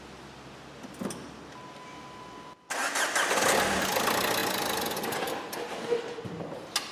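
Renault Megane 3's 1.5 dCi four-cylinder diesel engine turned over and starting about two and a half seconds in, running loudly for a few seconds and then dying away. It starts and cuts out because air is still in the fuel line after the fuel filter change, before the diesel has been bled through to the pump.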